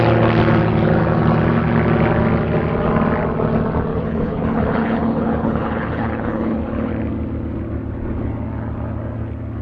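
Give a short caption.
Propeller engines of three aerobatic biplanes flying in formation.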